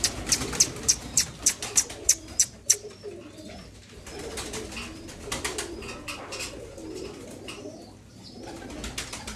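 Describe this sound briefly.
A flock of domestic pigeons cooing over and over, with two runs of rapid wing-flapping as birds take off.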